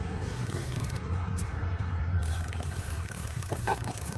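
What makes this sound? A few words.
BMX bike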